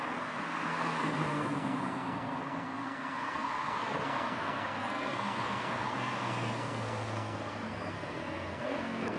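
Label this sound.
passing cars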